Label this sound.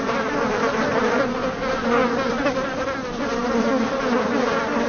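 buzz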